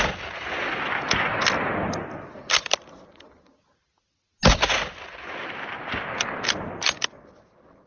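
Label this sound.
rifle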